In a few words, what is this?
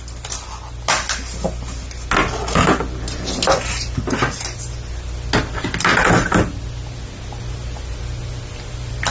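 plastic packaging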